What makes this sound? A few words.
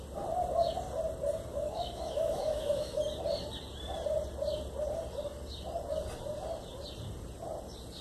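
dove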